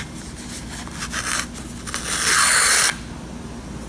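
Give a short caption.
Yarn being wrapped around a CD.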